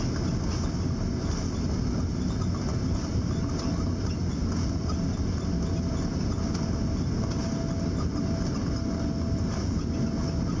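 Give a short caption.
Steady, loud rumble of a Boeing 787-8's Rolls-Royce Trent 1000 engines and airflow, heard inside the cabin during takeoff.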